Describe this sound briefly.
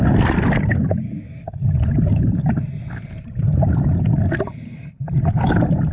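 A diver breathing underwater.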